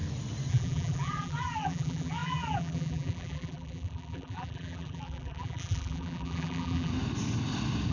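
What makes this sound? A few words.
shouting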